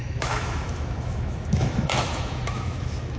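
Badminton rackets striking the shuttlecock during a doubles rally: three sharp strikes about a second and a half apart, with a couple of soft footfall thuds between them, over a steady low hum.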